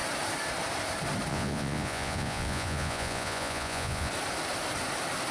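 Belovsky waterfall, about four metres high, pouring into a pool: a steady rush of falling water, with a deeper rumble swelling between about one and four seconds in.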